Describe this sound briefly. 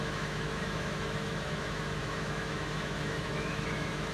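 Bosch WAT28370GB front-loading washing machine spinning its drum at a steady speed during an intermediate spin between rinses, wringing water from the load. The motor and drum give a steady hum with a few held tones.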